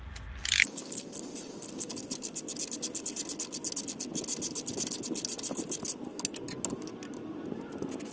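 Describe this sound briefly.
Socket ratchet on a long extension clicking in a fast, even run as it turns a 13 mm starter mounting bolt.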